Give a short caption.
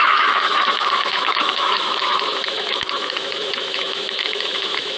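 Underwater rush of water flowing past a GoFish Cam camera housing as it sinks on a fishing line, starting suddenly just after it goes under and fading gradually. Scattered sharp clicks and a faint steady hum run beneath it.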